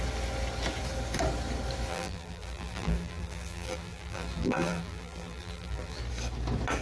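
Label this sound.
frying pan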